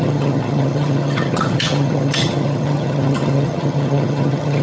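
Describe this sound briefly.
Frozen grapes being eaten: four or five faint, sharp clicks as the grapes are handled and bitten, over a steady low hum.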